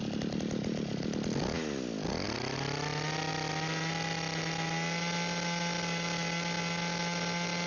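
Small two-stroke brush-cutter engine running on the bench. It revs up quickly about two seconds in, holds a steady high-pitched speed, then winds down near the end.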